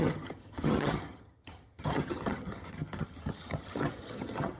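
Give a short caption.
Cardboard mailer being ripped open along its tear strip, in several scratchy tearing pulls with cardboard rustling between them.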